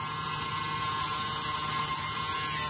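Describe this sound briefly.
Corded Nova electric lint remover running steadily, its small motor humming while the spinning blades shave pilled fluff off a knit top.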